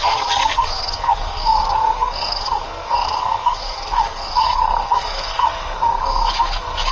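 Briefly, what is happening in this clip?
Repeated calls of small animals.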